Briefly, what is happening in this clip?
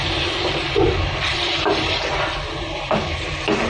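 Soaked mung dal stir-frying in a wok with potatoes and a fish head: a steady sizzle while a wooden spatula scrapes and knocks against the pan. Sharp knocks come at irregular intervals.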